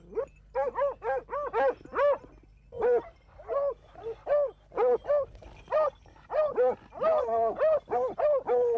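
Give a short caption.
A pack of boar hounds baying at a wild boar hidden in thick scrub.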